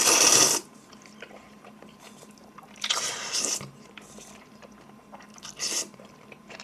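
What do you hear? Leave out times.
A person eating stir-fried black bean noodles close to the microphone.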